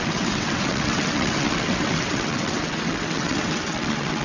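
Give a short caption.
HO-scale model train of 40-foot ice-bunker reefer cars rolling past on the layout track: a steady rolling noise of the wheels on the rails.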